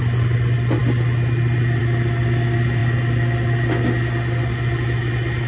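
Loud, steady hum of shop fans running.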